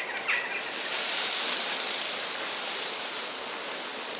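White peacock shaking its fanned train in courtship display, the quills rattling against each other into a steady rustling hiss. The hiss swells about a second in and eases near the end.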